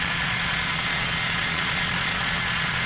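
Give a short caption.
Nissan Skyline DR30's FJ20ET turbocharged 2.0-litre inline-four idling steadily.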